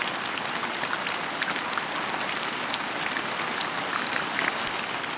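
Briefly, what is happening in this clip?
Heavy rain falling steadily, with many sharp, separate drop hits close by over the constant hiss of the downpour.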